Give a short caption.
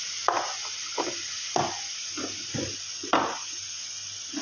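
Shrimp sizzling in a butter and egg sauce in a small frying pan, a steady high hiss, with a utensil knocking and scraping against the pan at irregular intervals as the sauce is stirred.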